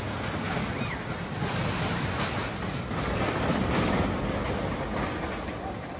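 Steel roller coaster train rumbling along its track overhead, swelling to its loudest as it passes about four seconds in, then easing off as it runs away.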